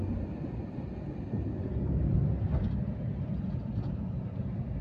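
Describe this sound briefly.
Engine and road noise inside a moving vehicle's cabin, a steady low drone with a few knocks and rattles from the body.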